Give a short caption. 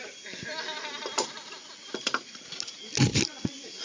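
Climbing-harness carabiners and clips clinking and knocking against the safety rope, cable and wooden log rungs of a ropes-course obstacle: a scattered series of sharp clicks and knocks.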